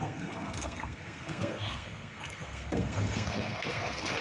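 Floodwater sloshing and trickling around someone wading slowly through it, with two sharp clicks about three and four seconds in.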